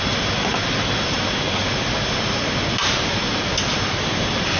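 Steady background hum with a few light metallic clicks of a screwdriver and hardware as the ground cable is unfastened from the recloser control chassis; the sharpest click comes about three seconds in.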